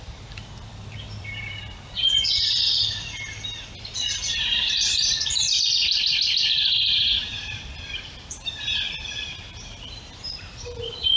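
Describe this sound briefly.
Several songbirds singing and chirping in woodland, many short overlapping songs and trills, over a low steady hum.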